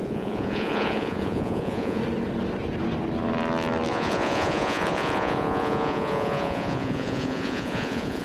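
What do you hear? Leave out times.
North American AT-6D Texans' radial engines and propellers droning overhead during an aerobatic display.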